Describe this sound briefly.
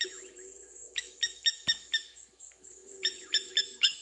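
Blacksmith lapwing calling.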